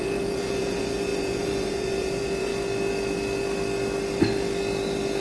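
A steady hum on one tone, with a faint single tap about four seconds in.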